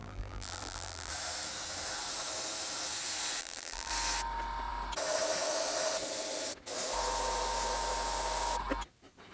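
Airbrush spraying paint onto a clear RC car body in a long steady hiss, with a short break about two-thirds of the way through.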